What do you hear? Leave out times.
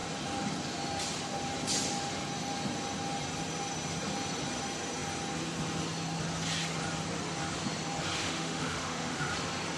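Automatic facial tissue packing machine running.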